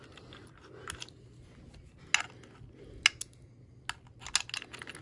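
Irregular sharp clicks and taps from the metal outer housing of a fingerprint smart deadbolt being handled, with a key worked into its cylinder near the end.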